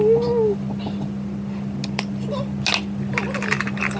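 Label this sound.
girl's voice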